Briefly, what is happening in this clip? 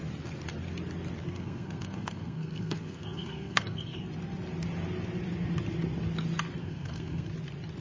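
Metal spatula stirring and scraping in an aluminium pan of coconut-milk fish-head curry cooking over a wood fire, with scattered clinks and taps against the pan and a low steady background.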